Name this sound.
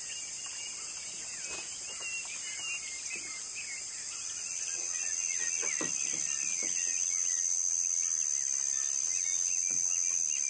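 insects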